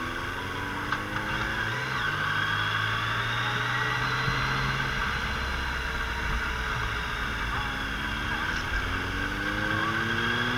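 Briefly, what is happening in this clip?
Yamaha Tracer 900's three-cylinder engine running at low road speed, its pitch rising several times as it pulls through the gears, with a steady rush of wind.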